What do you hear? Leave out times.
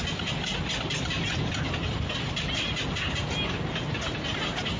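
Outdoor ambience: a steady low rumble with many faint, quick crackling clicks scattered throughout.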